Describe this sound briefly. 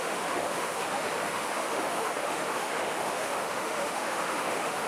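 A small, shallow rocky stream flowing over stones: a steady rush of running water.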